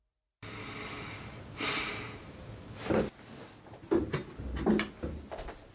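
After a moment of silence, quiet room sound with a person's breathy exhale, a short sharp sound about two and a half seconds in, then a few soft knocks and rustles as she gets up from her chair at the desk.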